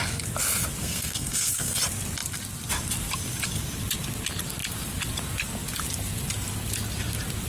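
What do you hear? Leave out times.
Eating sounds: chewing and mouth clicks as roasted fish and egg are eaten by hand. Many short sharp clicks.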